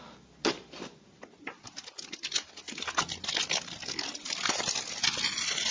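A sharp tap from the small cardboard box about half a second in, then clear plastic packaging crinkling as it is pulled out and handled for the last few seconds.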